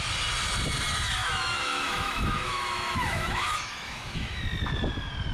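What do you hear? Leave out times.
A power tool's electric motor whining at speed.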